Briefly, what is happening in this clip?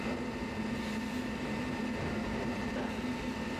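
Abrasive belt grinder running steadily while small metal door-stopper parts are held against the belt and ground. It gives a constant hum and whine, with faint clicks of the parts now and then.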